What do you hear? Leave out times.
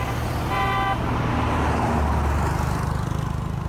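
A motor vehicle passes by.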